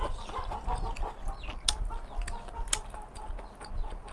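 Chickens clucking, with two sharp clicks about a second apart.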